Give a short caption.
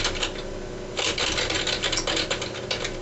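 Computer keyboard being typed on.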